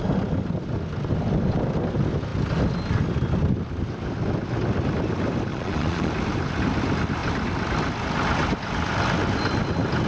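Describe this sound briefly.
Vintage Massey Ferguson 35 tractor's diesel engine running steadily under load while it pulls a two-furrow plough through the ground.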